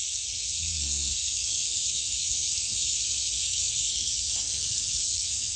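Steady high-pitched drone of an insect chorus in summer woodland, unbroken throughout, with a brief faint low hum about half a second in.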